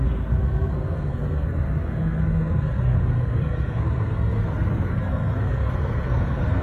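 A steady low rumble with a faint low hum running through it.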